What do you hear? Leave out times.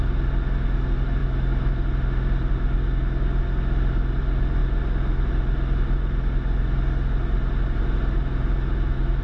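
Steady drone of a single-engine light airplane's engine and propeller, heard from inside the cabin in level flight, with no change in pitch or power.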